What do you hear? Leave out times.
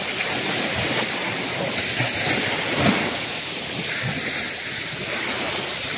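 Small waves washing onto a shingle beach, with wind buffeting the microphone.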